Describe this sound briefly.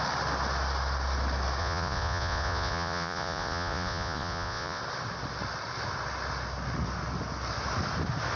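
Lockheed C-130 Hercules' four turboprop engines running as it moves along the runway.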